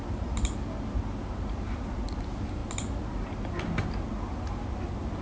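A few faint computer mouse clicks, about four, spread over a few seconds, over a low steady hum.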